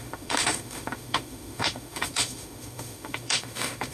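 Glossy paper leaflet crackling in the hands as it is held and flexed: a handful of sharp, irregularly spaced clicks and ticks.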